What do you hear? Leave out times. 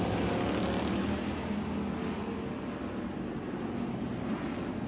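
A pack of hobby stock race cars running together around a dirt oval, their engines loud and continuous.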